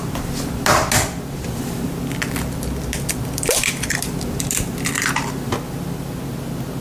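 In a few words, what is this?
kitchen knife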